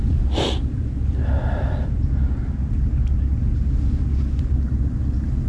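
Wind buffeting the microphone, giving a steady low rumble, with one brief hissing noise about half a second in.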